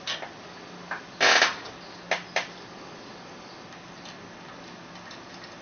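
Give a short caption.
Key clicking and scraping in the keyway of a six-pin Bricard Médial brass lock cylinder as it is worked and pulled out.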